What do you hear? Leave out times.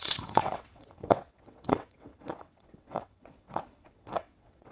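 Close-miked biting and chewing of a crisp-crusted white 'velvet' dessert.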